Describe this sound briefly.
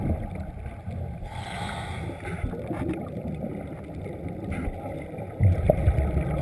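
Scuba diver's regulator breathing heard underwater through a camera housing.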